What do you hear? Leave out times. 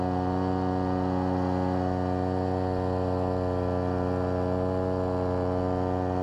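Paramotor engine and propeller running steadily at flying power. The engine note sags and recovers a couple of times as the throttle is eased, and the sound jumps abruptly at a few points.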